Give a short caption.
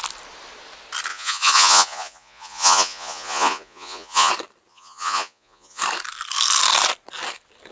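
Someone biting and chewing crunchy food.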